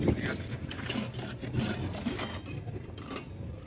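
Used stainless steel bowls and plates clinking and scraping as they are stacked into a plastic tub: a few light, scattered knocks and rattles.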